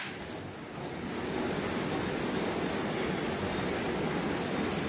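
Automatic mooncake packing line running: conveyors and a horizontal pillow-packing machine making a loud, steady mechanical noise.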